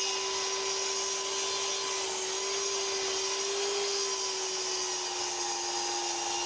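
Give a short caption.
Festool KS 120 EB (Kapex) sliding mitre saw running under load, its blade cutting slowly through a thick softwood beam. The motor note dips a little and recovers.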